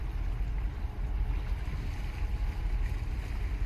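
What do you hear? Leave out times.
Steady deep rumble and rushing noise as a large container ship passes close by: wind buffeting the microphone, mixed with the ship's low drone and the wash of water.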